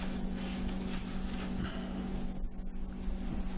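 Steady low hum with a constant hiss of background noise.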